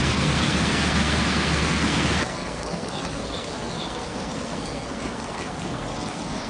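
A rumbling rush of wind on the microphone that cuts off abruptly about two and a half seconds in. After it, the quiet steady rush of a shallow, clear stream flowing over water weed, with small birds chirping in short, repeated notes.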